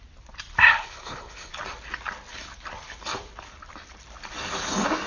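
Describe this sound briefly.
Wet eating sounds of spicy octopus tentacles being slurped and chewed: sucking slurps, lip smacks and small wet clicks.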